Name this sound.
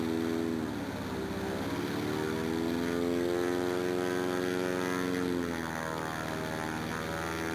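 aircraft engine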